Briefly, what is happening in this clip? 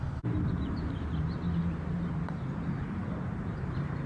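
Open-air background of a steady low rumble with small birds chirping.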